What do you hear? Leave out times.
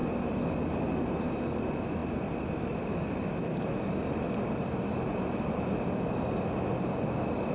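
Steady chorus of crickets: a continuous high trill, with a fainter, lower trill beneath it.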